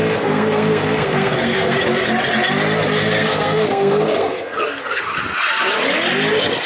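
Car engine held at high revs with wheelspin as a car drifts on snow; the revs fall away about four and a half seconds in, then climb again near the end.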